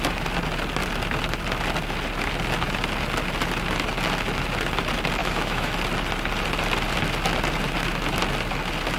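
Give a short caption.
Steady rain pattering on a car's windshield and roof, heard from inside the cabin, with a constant low rumble underneath.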